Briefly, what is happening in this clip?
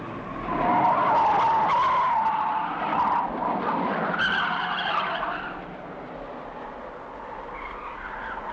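A car driven hard on a winding road. The engine rises in pitch as it accelerates.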